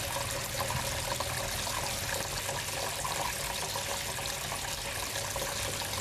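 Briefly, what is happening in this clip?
Tabletop rain fountain running: thin streams of water falling steadily from the top bar and splashing into the water-filled basin below.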